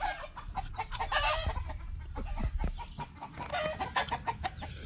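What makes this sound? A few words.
chicken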